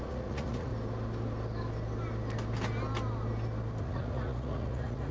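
Diesel railcar's engine running steadily at idle, a constant low drone heard from the driver's cab, with a few faint clicks.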